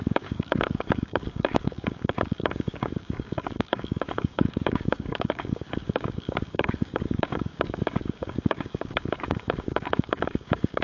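A runner's footfalls on a gravel and dirt fire road, a quick, even rhythm of strides.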